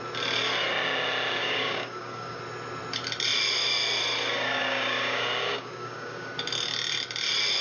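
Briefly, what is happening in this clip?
A small motor-driven key-cutting machine, converted to a profile grinder, is grinding a profile into a steel molding knife. The motor hums steadily throughout, with four long harsh grinding passes separated by short pauses where only the hum is left.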